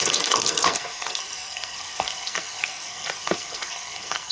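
Raw potato sticks frying in sunflower oil heated to 175 °C in a small electric deep fryer's basket, the potatoes' moisture boiling off as they start to cook. A loud sizzle thick with crackles for about the first second settles to a quieter steady crackle with occasional pops.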